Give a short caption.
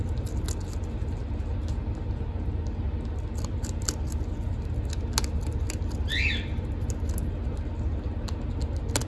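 Mink chewing and crunching kibble, a run of small crisp clicks from its mouth and the bowl.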